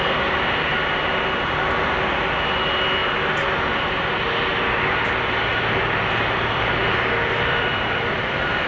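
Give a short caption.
Airbus A330-300's Rolls-Royce Trent 700 turbofan engines running at idle-to-taxi power as the airliner taxis: a steady rushing noise with a thin high whine that comes and goes.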